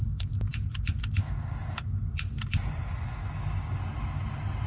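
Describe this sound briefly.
Clicks and snaps of a wire crimping tool cutting, stripping and crimping butt connectors onto harness wires, over a steady low rumble.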